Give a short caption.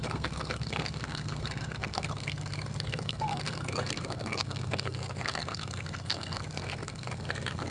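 Rain falling in sunshine, heard as many small sharp drop ticks, over a steady low engine hum.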